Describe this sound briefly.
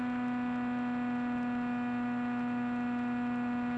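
Electric motor and propeller of an FPV flying wing heard through the onboard microphone: a steady, high droning hum at a constant cruise throttle.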